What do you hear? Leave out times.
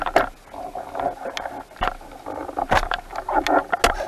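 Underwater recording of a speargun firing.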